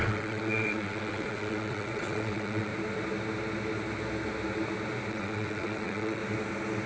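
Hot air rework station's blower running with a steady hum and airy hiss as the station heats up. A soft knock comes just under half a second in, and a short high beep about half a second in.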